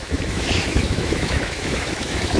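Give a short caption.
Wind buffeting the microphone in a steady, fluttering rush, with faint waves lapping under it.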